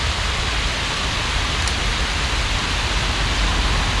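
Steady rush of water pouring over a concrete spillway weir.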